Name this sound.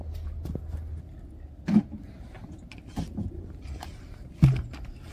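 bucket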